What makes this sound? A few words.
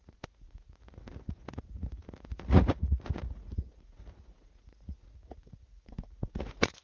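cat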